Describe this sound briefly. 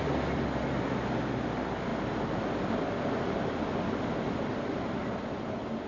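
Binks 34-inch tube-axial exhaust fan, belt-driven by a 5 HP three-phase electric motor, running at speed. It makes a loud, steady rush of air over a low motor hum.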